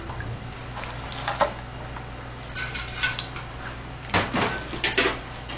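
Metal cookware and utensils clinking and knocking as kitchen work goes on. The knocks are scattered and come thickest about four and a half seconds in, over a steady low hum.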